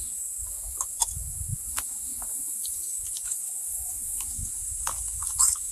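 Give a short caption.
Handling noise while a small catfish is held and unhooked: scattered light clicks and taps, with bursts of low rumble on the microphone. A steady high insect drone, like crickets, runs underneath.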